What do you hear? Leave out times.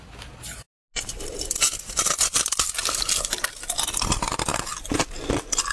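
Close-miked crunching and chewing of crushed ice, with scraping and clinking against a glass bowl.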